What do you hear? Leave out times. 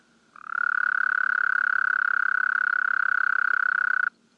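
A toad's trill.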